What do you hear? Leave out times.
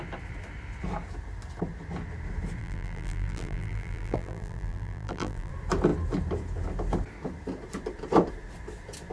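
Irregular clicks, knocks and rattles of a Toyota Previa front door handle and its clips being worked back into the door.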